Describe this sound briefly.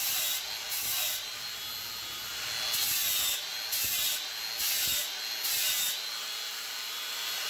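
Makita cordless angle grinder with an 80-grit sanding disc running and sanding an ash bowl blank, the disc scraping against the wood in repeated surges over a steady motor whine.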